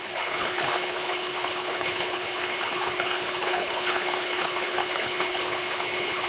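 Lottery-style ball-draw machine running: a steady motor hum with many light plastic balls rattling and clicking as they are tossed about inside the clear chambers and drop into the outlet tubes.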